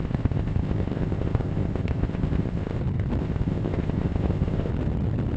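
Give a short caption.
Honda Varadero V-twin motorcycle riding at a steady cruising speed: a constant low engine drone mixed with wind rush on the microphone, with no gear changes or revving.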